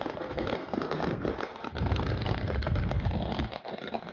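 Firecrackers going off in a continuous, rapid crackle of many small bangs.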